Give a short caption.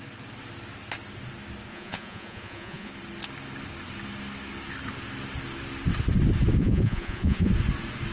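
A steady motor hum, like a running fan.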